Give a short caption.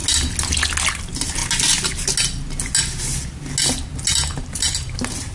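Strawberries being swished and rubbed by hand in water in a stainless steel bowl: irregular splashing and sloshing, with small knocks of fruit and fingers against the steel.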